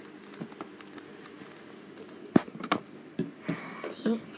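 Hands handling a plastic Valk 3 Power M speed cube and setting it down on paper: scattered light clicks and taps, two sharper clicks between two and a half and three seconds in, and a brief rustle near four seconds.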